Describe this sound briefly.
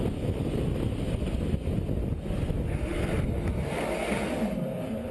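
Wind rushing over a helmet-mounted camera microphone, with skis running on snow, during a ski jump at speed.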